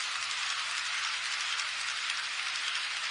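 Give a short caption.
HO-scale model trains rolling on KATO Unitrack.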